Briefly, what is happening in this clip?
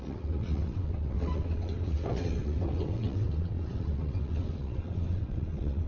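CN freight train's boxcars and tank cars rolling past: a steady low rumble of steel wheels on the rails with clattering over the joints.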